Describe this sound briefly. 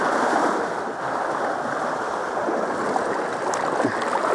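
Sea water washing against the shore rocks, with wind on the microphone, as a steady rushing noise.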